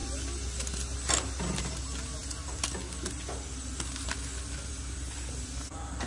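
Metal tongs clicking against a wire grill rack and a bowl as charred onions are picked off the grill, a few separate sharp clicks over a steady low hum.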